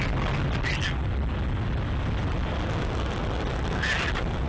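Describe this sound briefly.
Soyuz-2.1a rocket's first-stage RD-107A and RD-108A engines running at full thrust through lift-off and climb.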